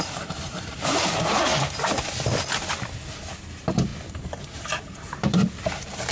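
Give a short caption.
Camping gear being handled: a storage box opened, small lights set down on a wooden tabletop, and a padded fabric case handled.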